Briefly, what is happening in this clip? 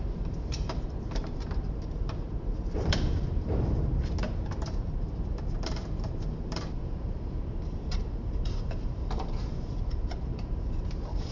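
Irregular metallic clicks and taps of a socket wrench on a universal joint and extension working bolts among engine-bay parts.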